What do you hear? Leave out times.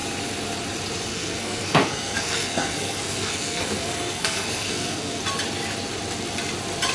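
Slices of Chateaubriand beef fillet sizzling steadily on a hot steel teppanyaki griddle. Metal spatulas click and scrape against the griddle now and then.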